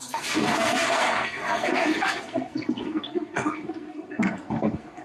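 Water gushing and splashing in a plastic brewing bucket being rinsed at a kitchen sink, loudest for about two seconds and then tailing off. Near the end there are a few sharp knocks as the plastic bucket is handled.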